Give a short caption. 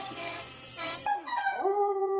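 A homemade "fart bag pipe", an inflated rubber glove with drinking-straw pipes squeezed like a bagpipe, giving a reedy, wavering wail.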